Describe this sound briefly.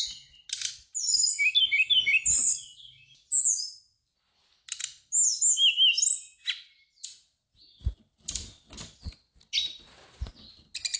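Brown-chested jungle flycatcher singing short bursts of high, quick-changing whistled phrases. Between the phrases come sharp taps and knocks from the bird hopping about its bamboo cage.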